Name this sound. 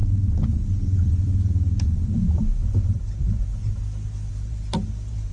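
trolling motor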